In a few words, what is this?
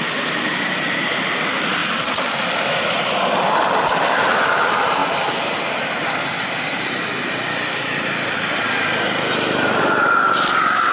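road traffic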